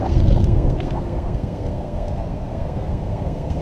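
A brief splash at the start as a small speckled trout is let go over the side of a kayak, followed by water sloshing against the plastic hull with low wind rumble on the microphone.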